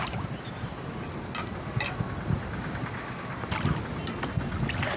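Water splashing as a plateful of canal water is flung out onto the surface: one short splash at the start, then a few brief, fainter splashes as the metal plate goes back into the water.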